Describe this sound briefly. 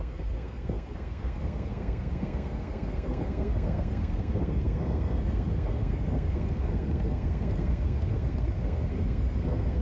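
Wind buffeting the microphone and road noise inside a 1979 Chevrolet Corvette cruising along, with its 350 small-block V8 running underneath.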